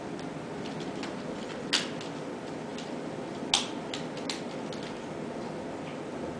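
Ragdoll kittens playing at a woven wicker vase on a wooden floor: a few sharp clicks and light knocks from paws and claws on the wicker and boards, with two louder ones about one and a half and three and a half seconds in. A steady low hum sits underneath.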